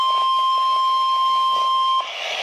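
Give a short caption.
Midland weather alert radio sounding the steady NOAA Weather Radio warning alert tone for a severe thunderstorm warning.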